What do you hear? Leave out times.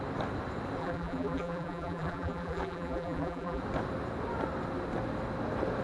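Steady rumbling background noise of a railway station's underground platform passage, with a faint steady hum and a few light ticks.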